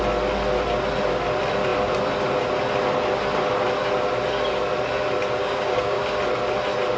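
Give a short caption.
Singer Heritage sewing machine running steadily at speed to wind a bobbin: an even motor whir with a fixed whine.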